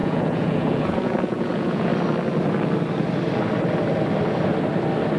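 Military helicopter flying a display pass, its rotor and engine giving a steady, even drone with a low hum.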